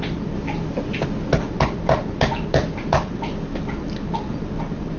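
A woman's stifled laughter behind her hand: a run of about six short, sharp bursts, about a third of a second apart, starting about one and a half seconds in.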